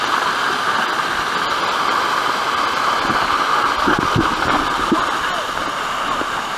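Small waterfall pouring onto rocks into a pool: a steady rush of falling water, with a few short plops about halfway through.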